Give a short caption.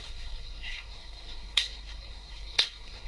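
Packaging being handled as a hi-fi speaker is taken out of its box: about five sharp clicks and crackles over faint rustling.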